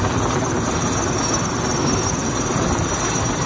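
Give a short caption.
Sikorsky S-64 Skycrane heavy-lift helicopter hovering low overhead: the steady noise of its rotor and turbines.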